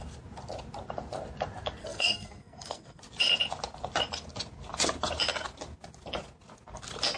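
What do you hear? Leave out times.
Thin clear plastic chocolate mold crackling and clicking as it is flexed to pop out heart-shaped chocolates, with irregular light clinks of the pieces dropping into a ceramic bowl.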